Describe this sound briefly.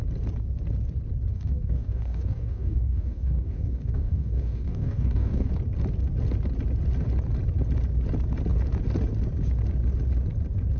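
A vehicle driving over a rough gravel road: a steady low rumble of engine and tyres, with small knocks and ticks from stones throughout.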